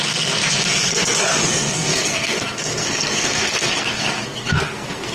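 Toy train cars rolling and rattling along blue plastic track, fading as they run on. A single sharp knock comes near the end.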